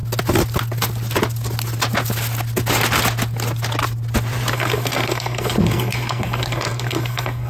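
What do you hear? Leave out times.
Packaging being opened by hand: packing material crinkling and tearing in irregular bursts, with sharp clicks and knocks, over a steady low hum.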